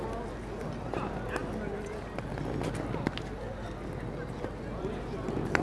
Bahnhofsbrücke, Kiel, Deutschland - Street life
Summer street life at the pedestrian area at the harbour, people walking and talking, cries of seagulls. iPhone 6s Plus with Shure Motiv MV88 microphone in 120° stereo mode.
Kiel, Germany, 5 August 2017